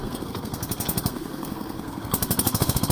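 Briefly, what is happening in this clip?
Single-cylinder Kubota RT140 diesel engine of a two-wheel farm tractor running steadily with a fast, even chugging beat.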